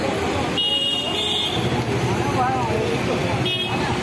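Busy city street traffic: the steady noise of buses and auto-rickshaws running, with a vehicle horn honking about a second in and again briefly near the end, over the voices of people nearby.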